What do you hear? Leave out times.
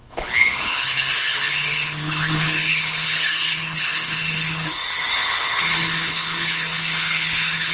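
Handheld high-speed die grinder with a cone diamond burr, chamfering the port edges of a Yamaha 701 two-stroke cylinder.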